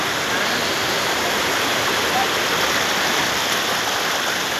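Fast-flowing river water rushing steadily, a loud even roar of churning current.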